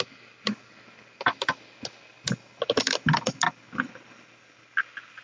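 A string of sharp clicks and rattling knocks, thickest about two and a half seconds in, then a few fainter short clicks near the end.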